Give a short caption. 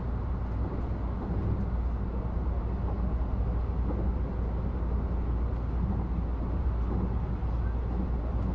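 Steady running noise heard inside a Nishitetsu limited express train car.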